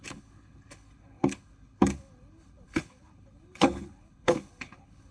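Chopping: a series of about eight sharp strikes at an uneven pace, roughly one every half second to second.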